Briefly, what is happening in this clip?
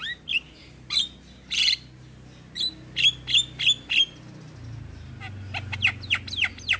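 Javan myna singing hard.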